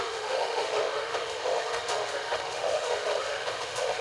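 New Bright Holiday Express toy train running forward around its plastic track: a steady electric-motor whir and wheel rumble, with light irregular clicks.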